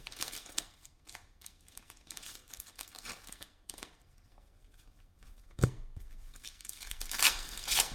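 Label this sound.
foil pack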